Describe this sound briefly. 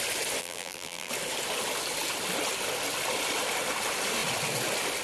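Swollen floodwater rushing and churning through a small canal, fast and turbulent with eddies, a steady dense rush of water.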